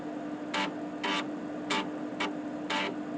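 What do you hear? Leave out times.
Epson SD-800's 5.25-inch floppy drive running a random verify test on a 360K double-density disk.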